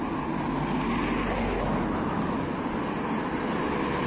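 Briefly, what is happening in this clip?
Road traffic.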